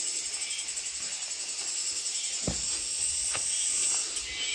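Insects trilling steadily in a high, finely pulsing chorus. A single thump about two and a half seconds in, and a fainter click just after.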